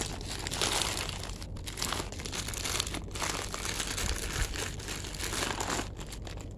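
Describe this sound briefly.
Plastic courier mailer bag crinkling and rustling in the hands as it is handled and cut open with scissors, with many short, irregular crackles.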